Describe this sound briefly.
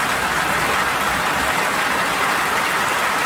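Steady rain falling, an even hiss of drops.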